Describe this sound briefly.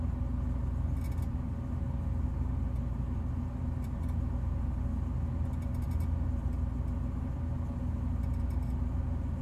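Steady low mechanical hum with a few steady tones in it, unchanging throughout, with faint scattered clicks and ticks over it.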